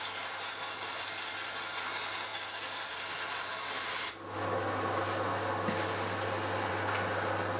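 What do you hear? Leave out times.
Small benchtop bandsaw running, its blade cutting through a white sheet fed by hand, with a steady motor hum under the sawing noise. The sound shifts abruptly several times as the cut changes.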